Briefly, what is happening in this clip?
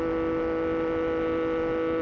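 Yamaha MT-09's inline three-cylinder engine through a Yoshimura R55 slip-on exhaust, running hard on the move.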